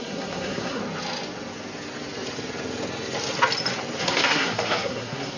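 Forklift engine running, with a sharp click about three and a half seconds in.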